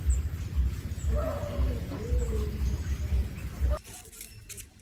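Birds calling, with low wind rumble on the microphone. About four seconds in it cuts to quieter, faint crackling and snapping as taro leaf stalks are peeled by hand.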